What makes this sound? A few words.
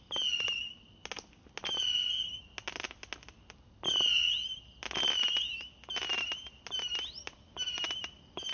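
firework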